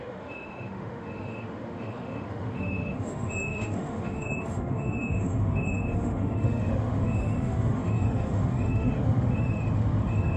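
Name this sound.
fire truck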